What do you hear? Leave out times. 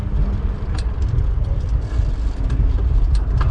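Wind and road rumble on a bicycle-mounted GoPro riding through city traffic.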